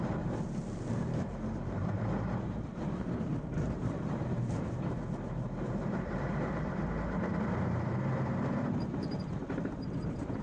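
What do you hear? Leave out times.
MAN 16.370 HOCL coach on the move, heard from inside the passenger cabin: a steady low rumble of diesel engine and road noise.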